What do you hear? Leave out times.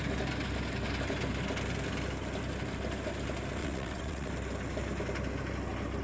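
Ford 4600 tractor's three-cylinder engine running steadily as it pulls a flail mower across grass, gradually growing fainter as the tractor moves away.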